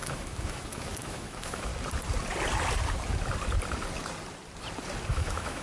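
Small waves washing on a lake shore, with wind rumbling low on the microphone. The wash swells about two and a half seconds in, and a few faint sharp clicks come in the first half.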